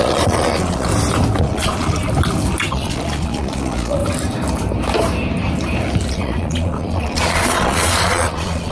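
Chewing and wet mouth sounds of people eating rice and meat with their hands, with a few sharp clicks scattered through.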